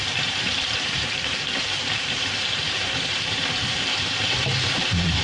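Floured pieces of viper frying in hot oil in a frying pan: a steady sizzle with spattering oil.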